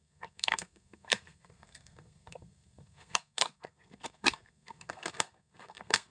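Scissors snipping through a rigid clear polypropylene takeaway container: a string of sharp, irregularly spaced snips and clicks of the plastic as it is cut into pieces.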